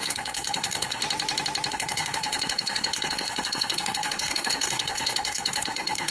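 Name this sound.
electric motor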